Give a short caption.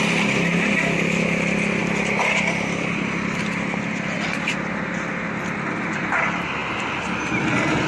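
Road traffic.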